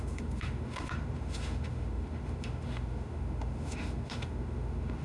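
Hard plastic toy pieces, a Smurf kids-meal figure and its red base, handled and knocking together in small sharp clicks: three close together about half a second in and one more a few seconds later, over a faint low hum.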